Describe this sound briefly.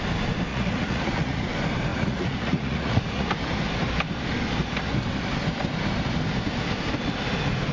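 Aerial fireworks going off. A loud, steady rush of noise fills most of the stretch.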